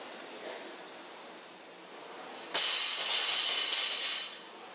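Concept2 rowing machine's air flywheel whirring steadily as it is rowed. Nearly two and a half seconds in, a loud metal clang and about a second and a half of ringing clinks and rattles.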